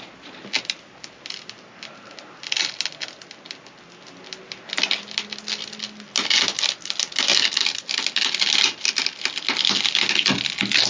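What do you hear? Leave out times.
A wooden form board being worked loose and pried off the edge of a cured epoxy floor.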